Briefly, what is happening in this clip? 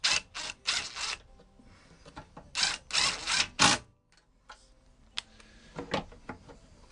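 Ratchet wrench clicking in short runs of strokes as small 8 mm bolts are done up, with two bursts of ratcheting early on. Scattered lighter clicks and knocks of the socket and plastic housing follow.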